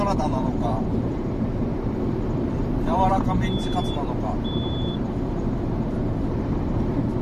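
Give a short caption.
Steady road and engine noise heard from inside a car cruising through a highway tunnel: a constant low hum with no change in pace.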